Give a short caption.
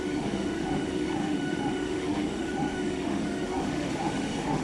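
Laser engraving machine working.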